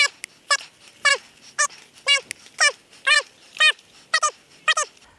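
A small dog barking repeatedly in sharp, high-pitched yaps, about two a second, eleven in all.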